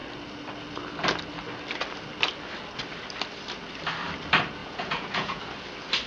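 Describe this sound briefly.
A cloth scrubbed by hand over a waterproof laminate floor, giving short irregular rubbing strokes at uneven intervals.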